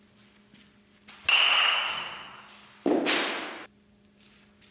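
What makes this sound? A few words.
baseball bat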